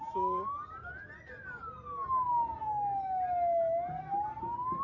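A siren wailing slowly up and down. It rises to its peak about one and a half seconds in, falls steadily for over two seconds, then starts rising again near the end.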